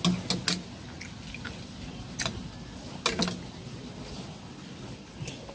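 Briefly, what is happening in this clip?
Metal fork and spoon clinking against a plate and a soup bowl while eating: about ten sharp, irregular clinks, a few with a soft knock, over a low steady background.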